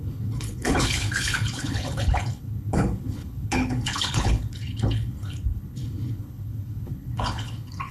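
Freshly squeezed orange juice poured from a glass into an empty stainless steel saucepan, splashing in several separate pours.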